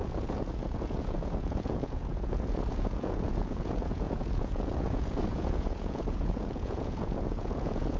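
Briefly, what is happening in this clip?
Wind buffeting the microphone of a video camera carried aloft on a kite: a steady, deep rushing rumble.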